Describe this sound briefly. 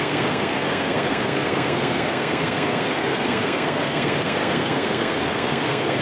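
Waterfall pouring into a rock pool: a loud, steady rush of water.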